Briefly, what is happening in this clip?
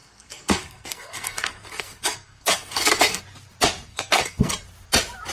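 A hoe chopping into stony soil to dig a drainage trench.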